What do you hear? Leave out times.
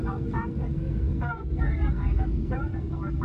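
Jet airliner heard from inside the cabin while taxiing: a steady low engine rumble with a constant hum, and indistinct voices over it.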